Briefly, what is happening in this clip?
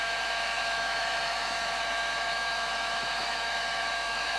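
Electric heat gun running steadily: its fan blows with an even rush of air and a steady whine of several pitched tones. It is heating foam so the pieces fuse together without glue.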